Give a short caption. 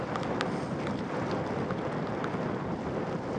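Steady wind noise buffeting the microphone during a bicycle ride, a constant rushing with a faint steady hum underneath.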